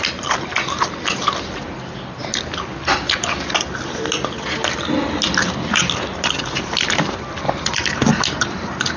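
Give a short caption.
Close-miked eating sounds of a man eating chicken curry and naan by hand: biting and chewing, with many short, irregular clicks and crunches.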